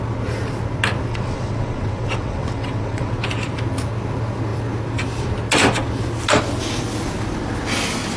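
Plastic chess pieces clicking on a small folding chess board: a few light taps, then two louder knocks about five and a half and six and a half seconds in, over a low steady hum.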